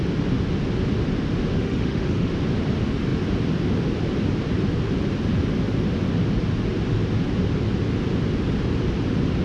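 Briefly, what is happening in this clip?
Steady, even rush of river water spilling over a low dam, a constant low roar with no breaks.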